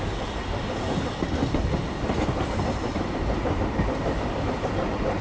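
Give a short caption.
Narrow-gauge passenger train in motion, heard from an open carriage window: a steady running rumble of the carriage with its wheels clicking over the rail joints.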